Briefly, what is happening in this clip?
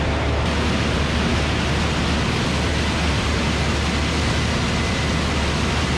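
Tractor pulling a grain cart alongside a combine harvester harvesting corn: a steady low machinery rumble under loud rushing noise.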